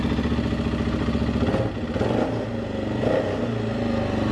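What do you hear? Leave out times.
A 2013 Arctic Cat Mud Pro 700 ATV engine, a single-cylinder four-stroke, running steadily as a running check of a salvage engine.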